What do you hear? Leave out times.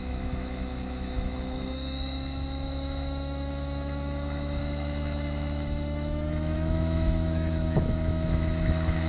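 Radio-controlled scale model helicopter spooling up.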